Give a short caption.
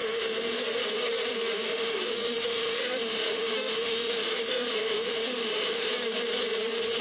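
A mass of honeybees flying around their hive, making a dense, steady buzzing hum that holds unchanged throughout.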